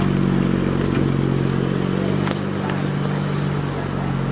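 A BMW 335i's N54 twin-turbo inline-six running at low revs through its exhaust as the car crawls forward: a steady low drone that drops a little in level about two and a half seconds in.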